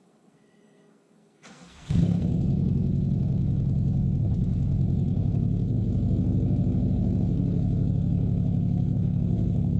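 2005 Subaru WRX STI's turbocharged 2.5-litre flat-four cranks briefly about two seconds in, catches, and settles into a steady idle. The engine has a cylinder 3 misfire, with that cylinder making only 60 psi of compression.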